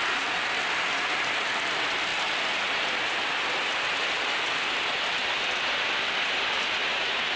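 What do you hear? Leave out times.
Thousands of glass marbles rumbling down the tracks of a large marble machine in a dense, steady rush like heavy rain.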